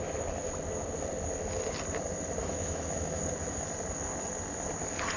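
Steady high-pitched insect drone over faint outdoor quiet. About four and a half seconds in, a rougher, louder noise joins it.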